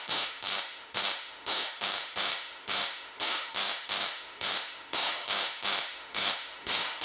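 Singing Tesla coil (OneTesla kit) playing a tune through its sparks: a run of short, buzzy notes, about two to three a second, each starting sharply and fading, the pitch changing from note to note.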